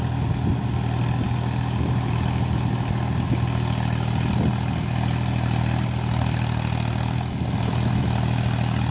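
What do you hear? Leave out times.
Sonalika tractor's diesel engine running steadily under load while its Shaktiman rotavator churns through a flooded paddy field. The engine's low drone stays constant, with uneven rougher surges now and then.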